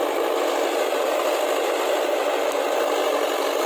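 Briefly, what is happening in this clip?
Diesel engines of a JCB 3DX backhoe loader and a tractor running steadily as the loader works, with a slight wavering in pitch.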